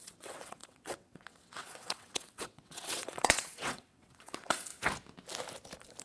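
Glossy slime squeezed, folded and pressed between bare hands, giving an irregular run of sticky clicks and crackling pops that are thickest and loudest around the middle.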